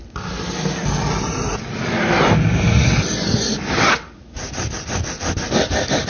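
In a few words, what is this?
pencil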